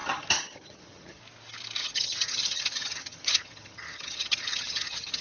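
Scissors cutting through thin card along a straight line: a steady scratchy shearing sound in two long cuts, the first starting after about a second and the second a little past halfway.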